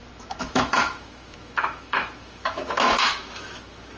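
Silicone spatula scraping down the paddle and sides of a stainless-steel stand-mixer bowl, with the mixer stopped: a handful of short separate scrapes and taps, the loudest about three seconds in.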